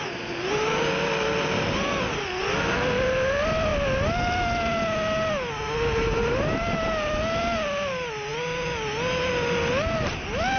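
Brushless motors and propellers of a 5-inch FPV quadcopter whining in flight, heard through its onboard camera, the pitch rising and falling constantly with the throttle over a rush of wind and prop wash.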